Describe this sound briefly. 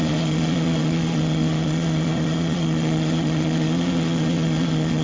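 A steady, low electric motor hum, unchanged throughout, with no stitching or other distinct events.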